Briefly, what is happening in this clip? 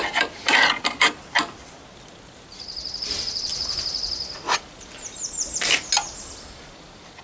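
A screwdriver scraping hardened pine sap off a thickness planer's cutterhead blades.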